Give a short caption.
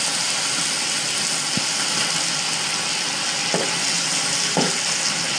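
Beef liver strips and sliced onion sizzling steadily in hot oil in a frying pan, with a few short knocks and scrapes of a metal spoon against the pan as the mix is stirred.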